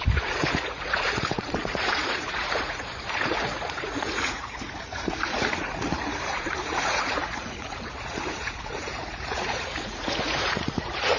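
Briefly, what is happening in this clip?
Floodwater splashing and sloshing: a steady rush of water with frequent irregular splashes.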